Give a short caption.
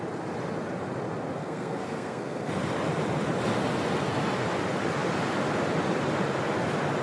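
Ocean surf.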